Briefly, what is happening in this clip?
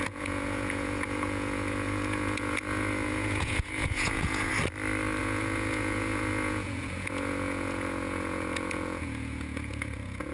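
Quad's engine running while it is ridden on a dirt trail.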